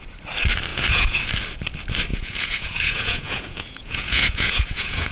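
Close crunching and rustling of someone walking through deep snow with a handheld camera, with a sharp knock against the microphone about half a second in and another near the end.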